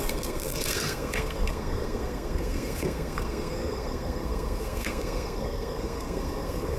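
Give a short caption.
Kitchen knife slicing a shallot on a cutting board.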